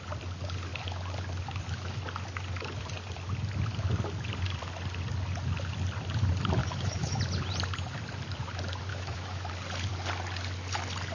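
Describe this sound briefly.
Water trickling and dripping close to a kayak, over a steady low hum.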